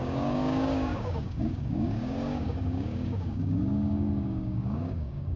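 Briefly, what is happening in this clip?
Formula Offroad buggy's engine revving hard again and again under heavy load on a steep dirt hill climb.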